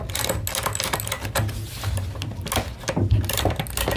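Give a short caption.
Ratchet wrench clicking in short runs while bolts are worked loose.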